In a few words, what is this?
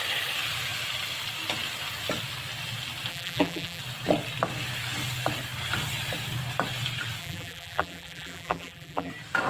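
frying batter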